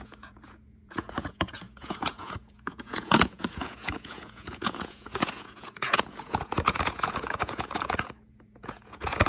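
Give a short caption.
A small paperboard box and its paper packaging being handled and torn open, giving long stretches of dense crackling and crinkling.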